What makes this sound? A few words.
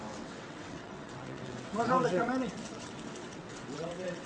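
voice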